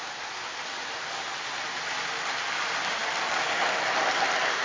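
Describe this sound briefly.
Lionel O-gauge model train.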